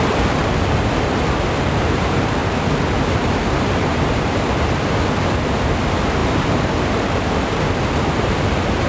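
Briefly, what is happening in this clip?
Water pouring down the tiers of a stepped stone cascade fountain, a steady rushing splash that stays even throughout.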